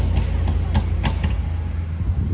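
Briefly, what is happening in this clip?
Outdoor street ambience.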